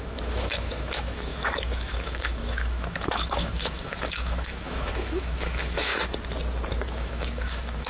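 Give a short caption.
Close-miked biting and chewing of a chocolate-glazed flaky pastry (a 'dirty bun'), heard as irregular crisp crackles and mouth sounds. Several louder bites stand out among them.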